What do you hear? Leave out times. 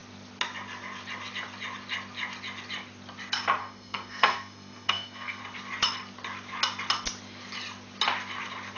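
Metal spoon stirring partly melted chocolate and cream in a ceramic bowl, scraping and clinking against the bowl's sides in quick, irregular strokes.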